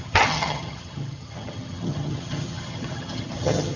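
Room noise of a large hall with a waiting audience, broken by two sharp knocks, one just after the start and one near the end.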